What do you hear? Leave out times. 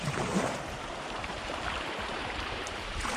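Kayak paddle strokes splashing and water rushing past an inflatable kayak's hull.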